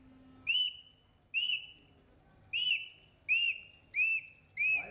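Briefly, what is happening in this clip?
Alexandrine parakeets giving loud, repeated calls.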